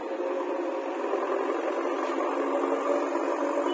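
A JCB backhoe loader's diesel engine running steadily as the machine works, growing louder toward the end.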